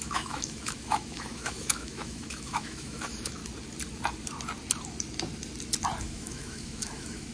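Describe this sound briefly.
A person eating instant cup noodles close to the microphone.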